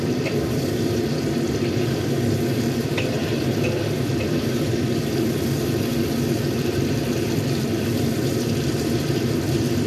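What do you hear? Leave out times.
Shrimp sizzling in hot oil in a wok over a steady low rumble, with scattered sharp clicks of a metal wire strainer and spatula knocking against the wok as the shrimp are scooped out to drain.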